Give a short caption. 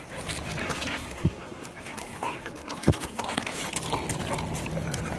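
A Staffordshire bull terrier gnawing on a stick of wood.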